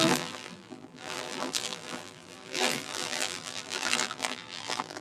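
Paper rustling and crinkling as a schoolbag is rummaged through and a test paper is pulled out and handled, in irregular bursts that stop near the end.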